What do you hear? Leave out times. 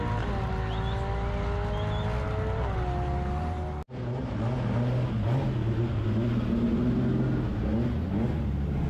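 A car's engine pulls hard away down a drag strip.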